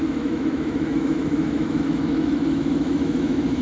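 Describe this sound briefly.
Freight train passing, with diesel locomotives in the consist.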